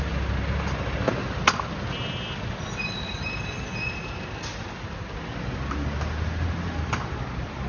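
City street traffic: a steady low rumble of passing vehicles, with a few sharp clicks and some short, high-pitched beeps one and a half to three and a half seconds in.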